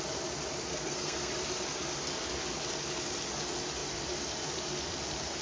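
A steady, even hiss with a faint low hum: kitchen background noise, like a fan running. There are no distinct clatters or knocks.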